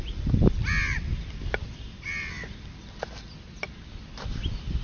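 A crow caws twice, about a second in and again about two and a half seconds in, over scattered sharp taps of a knife chopping green chillies on a wooden board.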